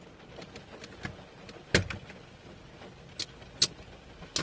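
Plastic centre-console trim panel of a Honda Civic Type R (EP3) being pulled out by hand: sharp clicks and snaps as its retaining clips let go, the loudest about two seconds in and three more near the end, with a few fainter ticks between.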